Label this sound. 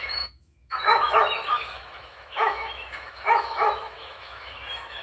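animal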